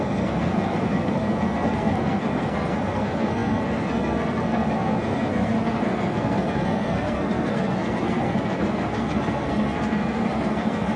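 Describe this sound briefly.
Diesel locomotive engine idling steadily.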